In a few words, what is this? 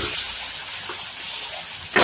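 frying food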